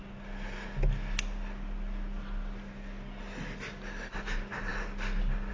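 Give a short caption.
A man panting heavily in short, ragged breaths over a steady low electrical hum.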